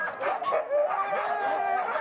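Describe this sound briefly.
A pack of excited sled dogs barking, yipping and howling in a continuous, overlapping chorus of high calls while they are being harnessed and hooked up to run.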